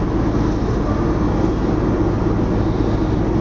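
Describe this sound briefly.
The ferry Félix-Antoine-Savard's engines running under way, an even, unchanging drone with a steady hum beneath it.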